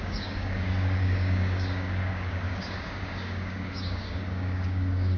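Steady low mechanical hum, with short high bird chirps recurring about once a second.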